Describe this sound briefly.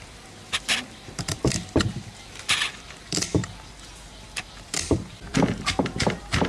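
Yardlong beans cut with a knife over a wooden mortar in a few crisp, irregular cracks.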